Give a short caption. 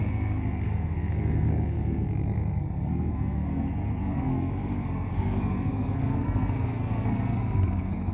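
ATV engine running as the quad drives through a shallow river, churning up spray.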